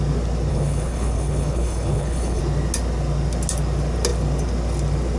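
A hook pick working the pins of a brass pin-tumbler lock cylinder under tension, giving three small sharp clicks about two and a half to four seconds in. A low, steady background hum underlies it.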